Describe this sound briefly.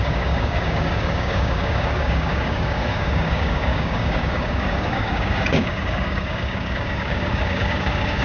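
Scania R tractor unit's diesel engine idling steadily.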